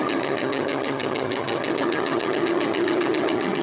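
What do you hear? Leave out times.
Janome electric sewing machine stitching fabric at a fast, steady rate.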